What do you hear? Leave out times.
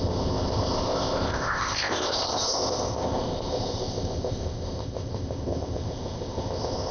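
Tamiya Grasshopper II RC buggy with a 23-turn electric motor driving over grass, its motor and gears whining and the tyres brushing through the grass.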